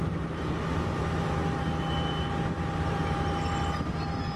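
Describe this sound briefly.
KiwiRail EF-class electric locomotives.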